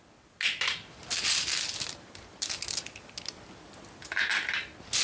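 Small plastic Azul tiles clicking and clattering together in about five short bursts as handfuls of four are set down on the cardboard factory discs.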